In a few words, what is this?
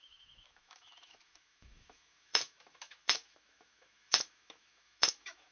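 nail gun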